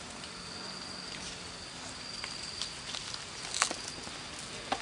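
Outdoor ambience of a steady high-pitched insect drone, with a few sharp clicks about four and five seconds in.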